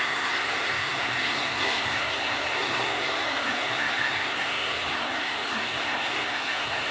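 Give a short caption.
RepRapPro Ormerod 3D printer running, a steady mechanical whir with a few faint steady tones.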